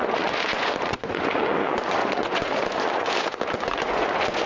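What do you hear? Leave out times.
Fireworks display.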